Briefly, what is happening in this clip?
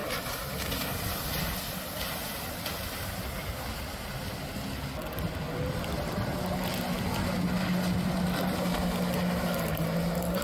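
Jet ski engines running at speed over steady rushing wind and water noise.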